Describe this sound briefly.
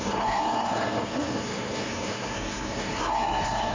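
Neapolitan Mastiff puppy whining.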